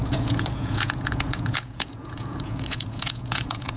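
Shattered Samsung Galaxy S5 screen assembly being peeled up off its frame, giving a string of small, irregular crackles and ticks as the heat-softened adhesive and cracked glass let go.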